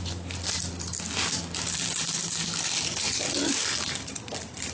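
Packaging crinkling in the hands in short, uneven rustles while 3D nail art brushes are being unpacked.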